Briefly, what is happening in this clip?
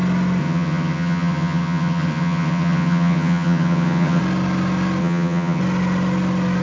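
A mega mud truck's engine held at high revs in a loud, steady drone while its tires, 60 inches and over, spin in deep mud and dig the truck down.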